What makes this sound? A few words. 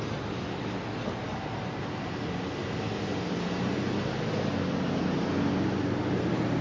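motorcycle engine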